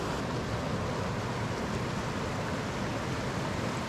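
Fast-flowing mountain river rushing: a steady, even noise of running water.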